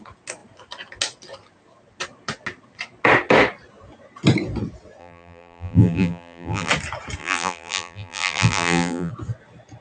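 A clear plastic card holder being handled and set up on a table: light clicks and taps, two sharp plastic clicks about three seconds in, then a few seconds of knocking and rustling as it is moved and stood upright.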